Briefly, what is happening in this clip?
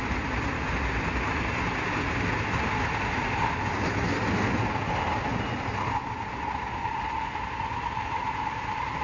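A JR West 207 series electric train running through a tunnel, heard from inside the driver's cab: a steady rumble of wheels and running gear.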